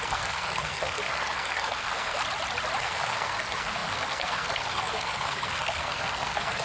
Highland Water, Minstead, UK - 028 Highland Water